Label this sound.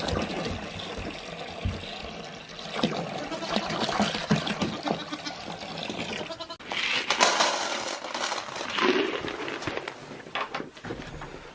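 water pouring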